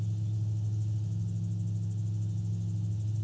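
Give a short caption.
Gyrocopter's engine and pusher propeller droning steadily in cruise flight.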